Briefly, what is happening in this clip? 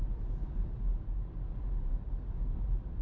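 Steady low road and tyre rumble with wind noise inside the cabin of a Tesla electric car cruising at about 50 mph.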